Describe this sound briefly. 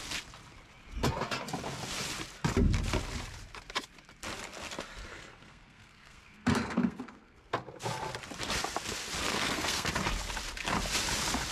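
Rummaging through rubbish in a dumpster: bags and debris rustle while items are shifted, with several sharp knocks and clinks.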